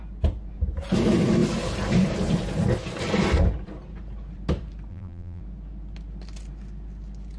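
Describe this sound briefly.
Eggshells on cooked eggs cracking and being peeled off by hand, a scattered run of small crackles and clicks.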